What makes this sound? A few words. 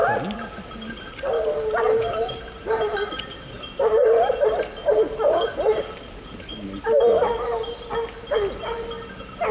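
dog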